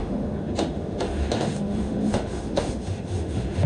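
Knife slicing through smoked brisket on a cutting board: faint sawing strokes with a few light taps of the blade on the board.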